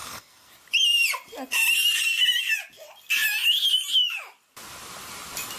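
A high-pitched squealing voice: several long squeals with swooping pitch over about three and a half seconds, some ending in a steep downward slide.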